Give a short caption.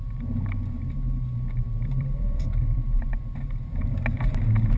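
Nissan 300ZX's V6 engine pulling hard, its pitch climbing and dropping back again and again as it revs up and shifts, heard from inside the car.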